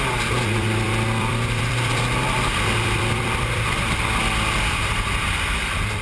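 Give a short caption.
Formula 3 single-seater's engine heard from the cockpit under hard acceleration, its pitch climbing and dropping at each upshift.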